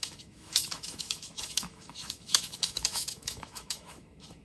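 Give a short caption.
Pomeranian puppy's claws clicking and scratching on a wooden floor as it scrabbles and paws at a cushion.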